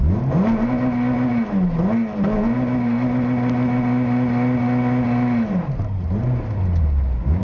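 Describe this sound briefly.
Renault Clio 172 Sport's 2.0-litre four-cylinder engine heard from inside the cabin.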